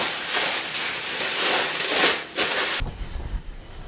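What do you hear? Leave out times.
Bubble-wrap packaging rustling and crinkling in uneven swells as it is handled.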